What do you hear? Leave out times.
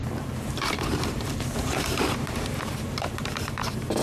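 A cat grooming kittens with its tongue on a quilted bedspread: soft wet licking clicks and rustling of fur and bedding.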